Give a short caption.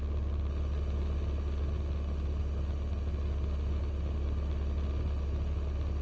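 Socata TB9 Tampico's four-cylinder Lycoming piston engine and propeller running steadily, a loud low drone heard inside the cockpit while the aircraft flies the circuit to land.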